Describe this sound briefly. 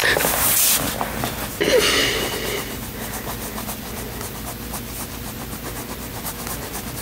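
Coloured pencil scribbling on paper in rapid faint strokes.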